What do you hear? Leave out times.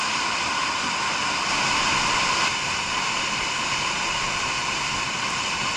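Waterfall rushing steadily down a narrow rock gorge, an even hiss of falling white water.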